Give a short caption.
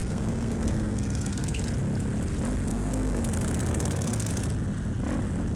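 Many motorcycle engines running together in a slow procession, a steady loud rumble.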